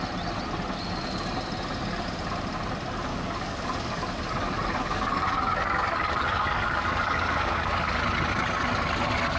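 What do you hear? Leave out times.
Class V65 diesel locomotive's engine running as the locomotive moves slowly along the track.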